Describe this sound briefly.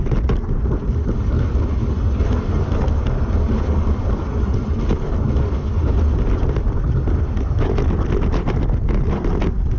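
Wind buffeting the microphone of a camera mounted on a mountain bike riding downhill, over a steady rumble of knobby tyres on a rocky gravel trail. Frequent sharp clicks and knocks come from the bike rattling over stones.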